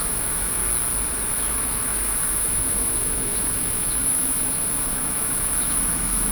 北部橫貫公路40號, Fuxing Dist., Taoyuan City - In the small temple
In the small temple, sound of birds
Traffic sound, Chicken cry
Zoom H2nMS+XY